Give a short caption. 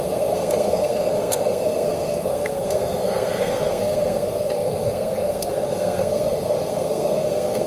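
Portable propane heater burning with a steady rushing hiss, with a few faint ticks and crackles as charred skin is peeled off a roasted red pepper by hand.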